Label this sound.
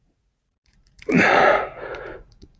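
breathing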